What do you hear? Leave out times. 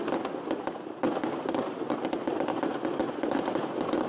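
Aerial fireworks display: a few separate bangs and crackles.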